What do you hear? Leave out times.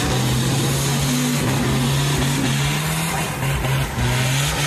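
Engine of a modified off-road 4x4 pickup revving hard under load as it works its way out of a mud pit, held at high revs with the pitch wavering up and down.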